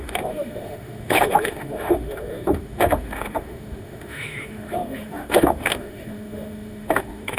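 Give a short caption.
Racing kayak paddle strokes.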